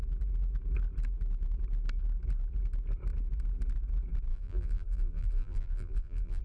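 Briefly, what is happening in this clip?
Wind rumble on a bicycle-mounted camera's microphone while riding, with frequent clicks and rattles from the bike rolling over rough, broken pavement.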